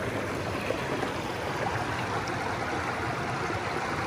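Shallow stream water running over rocks, a steady rush of water close to the microphone.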